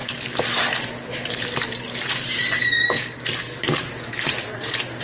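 Wooden spoon stirring a wet, saucy chicken-and-vegetable filling in a glass baking dish: soft wet squelching, broken by a few sharp knocks.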